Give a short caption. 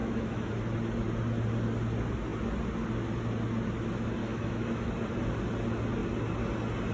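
New York City subway F train approaching through the tunnel and pulling into an underground station.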